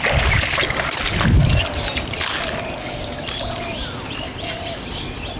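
Shallow water splashing and sloshing as a cast net is hauled in by a person wading knee-deep, with a few sharp splashes in the first two and a half seconds, the loudest about a second in and again shortly after two seconds, then only light lapping.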